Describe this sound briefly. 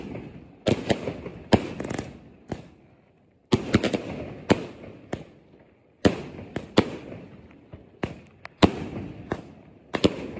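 Consumer firework cakes firing aerial shots.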